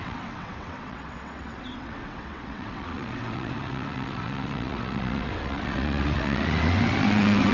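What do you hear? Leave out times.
A road vehicle passing.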